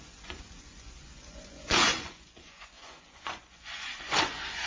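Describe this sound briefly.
A DVD disc handled in a black plastic DVD case: soft plastic scrapes and taps of the disc against the case.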